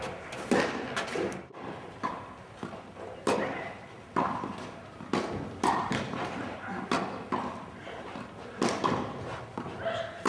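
Tennis rally: rackets striking the ball, with softer knocks of the ball bouncing between them. The sharp hits come every one to three seconds, the loudest about half a second in and near the end.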